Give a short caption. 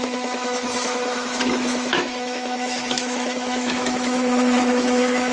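Homemade PET-bottle filament maker running: its small electric drive motor hums steadily while the plastic strip rubs and scrapes as it is pulled onto the geared spool.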